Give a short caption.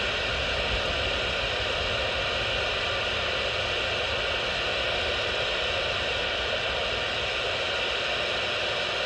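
CB radio on channel 6 in AM mode, its speaker giving a steady loud hiss of static with no voice coming through.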